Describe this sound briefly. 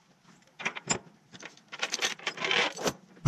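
Ratchet chain binders on a trailer tie-down being cranked loose.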